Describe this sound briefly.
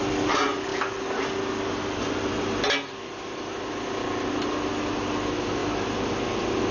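Exhaust pipe bender and shop machinery running steadily.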